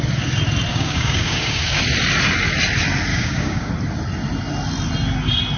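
Road traffic running steadily. A broad hiss swells about one and a half seconds in, as of a vehicle passing close, then fades.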